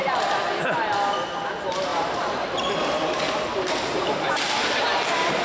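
Badminton rackets hitting shuttlecocks: several sharp strikes at irregular intervals, over voices chattering in a large hall.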